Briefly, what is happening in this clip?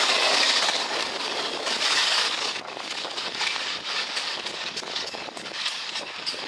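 Amtrak passenger train approaching and passing at speed: its locomotive horn sounds several blasts, a long one, a short one.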